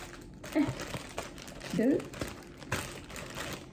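Plastic heat-pad packets crinkling as they are handled and shuffled in the hands, in several short rustles.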